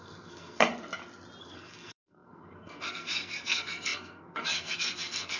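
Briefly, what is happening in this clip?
Ladle rubbing chakuli pitha batter around on a hot iron tawa, spreading the crepe: a run of rhythmic rasping scrapes.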